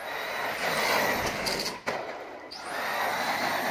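Arrma Senton RC short-course truck with a Hobbywing Ezrun 3660 brushless motor driven hard on asphalt: two bursts of rising electric motor whine with tyre noise, a short dip between them about two seconds in.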